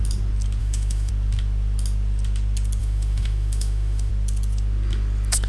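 Irregular computer keyboard keystrokes and clicks, with one louder click about five and a half seconds in, over a steady low electrical hum.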